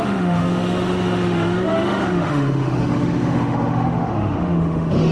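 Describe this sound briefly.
Ford 6.7 L Powerstroke V8 turbodiesel in a lifted Super Duty pickup, revved up and down again and again, its engine note rising and falling several times. A steady higher tone runs over it.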